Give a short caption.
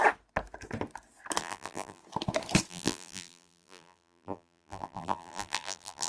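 Baseball card box and its plastic-wrapped pack being handled and torn open: irregular light clicks and rustles.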